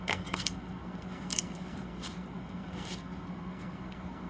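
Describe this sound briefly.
Red plastic screw-on cap being twisted back onto a plastic coffee creamer bottle.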